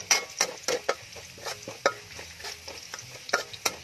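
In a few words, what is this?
frying food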